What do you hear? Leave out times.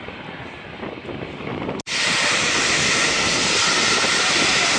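Airbus A321's jet engines running at taxi power as the airliner rolls slowly past close by: a loud, steady rushing noise with a high, held whine.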